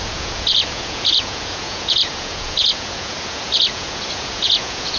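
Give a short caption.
Nesting swallows chirping at a nest box.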